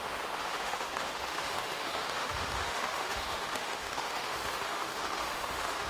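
Heavy rain falling steadily on standing floodwater and wet ground.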